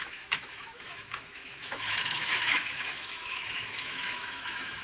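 Slot car running along the track: the small electric motor whirs and the car rattles in its slot. The noise swells about two seconds in, as the car passes close, and stays steady after that, with a few sharp clicks near the start.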